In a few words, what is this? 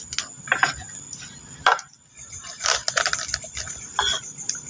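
knife chopping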